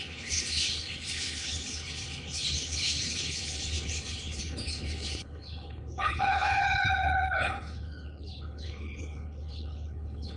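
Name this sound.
rooster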